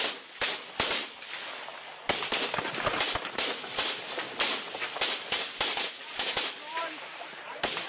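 Rifle gunfire: irregular single shots and quick strings of shots, coming thicker from about two seconds in.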